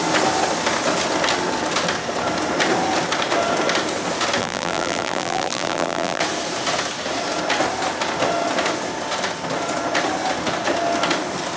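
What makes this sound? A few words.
photocopier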